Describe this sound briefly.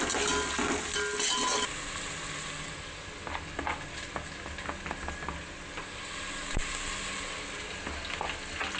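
Chicken pieces frying in hot oil in a cooking pot while being stirred with a metal spoon.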